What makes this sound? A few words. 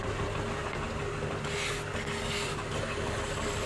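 wood lathe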